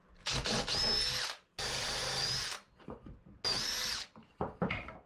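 Cordless drill boring through a small piece of wood, first with a twist bit and then with a hole saw, in three short runs, each with the motor's high whine.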